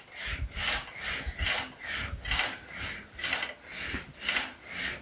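English wheel rolling a sheet-metal fender panel back and forth over a low-crown lower anvil, stretching the metal. It makes a rhythmic rolling swish about twice a second, each pass swelling and fading.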